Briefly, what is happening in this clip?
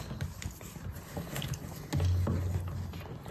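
Screwdriver tip clicking and scraping on the metal mounting screws and strap of a wall dimmer switch as its screws are backed out.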